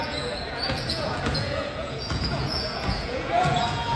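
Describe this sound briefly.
A basketball being dribbled on a hardwood gym floor, repeated thumps echoing in a large gym, with spectators' voices talking over it.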